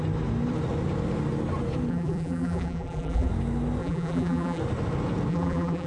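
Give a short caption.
Semi truck's diesel engine running steadily under road noise, heard from inside the cab.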